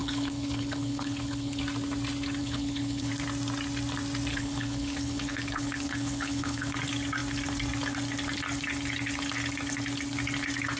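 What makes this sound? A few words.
deep frying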